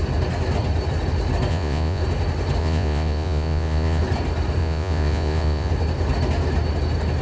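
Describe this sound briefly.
BNSF 7876 diesel-electric locomotive idling: a steady low engine drone with a thin, steady high whine over it.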